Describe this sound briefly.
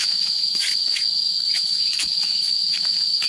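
Steady high-pitched drone of insects, with scattered short knocks and rustles throughout.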